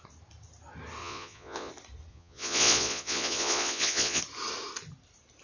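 A bite of a deli sub on a French roll being torn off and chewed close to the microphone: quiet at first, then about two seconds of crackly crunching and tearing, with a sharp click about five seconds in.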